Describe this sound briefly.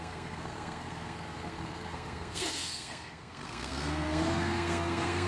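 Several large farm tractors' diesel engines run steadily.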